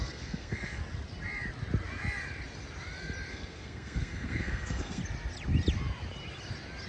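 House crows cawing, a run of short harsh calls spaced roughly half a second to a second apart, over a low steady rumble.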